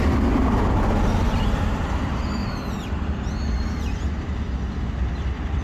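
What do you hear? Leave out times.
A passing vehicle's rush that swells to its loudest mid-way and fades again, while a small bird gives short, sweeping high chirps several times.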